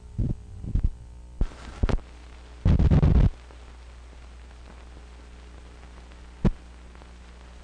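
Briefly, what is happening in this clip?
Old film soundtrack over blank film leader.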